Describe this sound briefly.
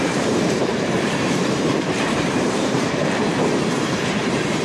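Freight train hopper cars rolling past at close range: a loud, steady, unbroken noise of steel wheels running on the rails.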